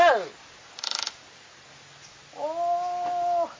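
A woman's voice calling out without clear words: a short call that rises and falls, then a long call held on one steady pitch for about a second. A brief hiss comes between the two calls.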